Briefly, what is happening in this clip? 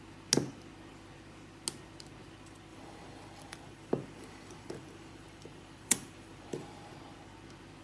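Lockwood 334B45 padlock being single-pin picked with a hook pick under tension: about a dozen faint, sharp clicks at irregular intervals as pins are lifted and set. Several clicks come off the same pins, which the picker takes for serrated pins, with the core sitting in a false set.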